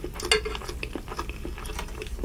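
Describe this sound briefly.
Close-miked wet chewing and lip smacking of a buttery seafood boil (boiled potato and shrimp), with a metal spoon now and then clinking and scraping against the glass baking dish, over a steady low hum.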